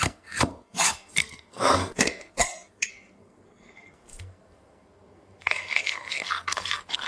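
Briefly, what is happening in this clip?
Kitchen food-preparation sounds.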